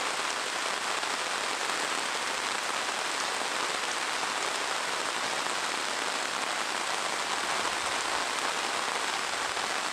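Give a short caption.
Heavy rain falling steadily on leaves, grass and a tarmac road: a dense, even hiss that holds at one level throughout.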